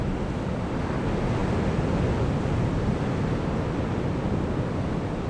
公舘村, Lüdao Township - On the coast
On the coast, Wave
Zoom H6 XY +Rode NT4